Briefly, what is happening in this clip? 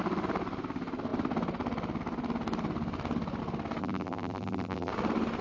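Coast Guard MH-60 Jayhawk helicopter hovering low over water: a loud, steady drone of rotor and turbine noise with no let-up.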